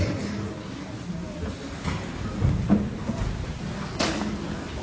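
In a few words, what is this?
children's voices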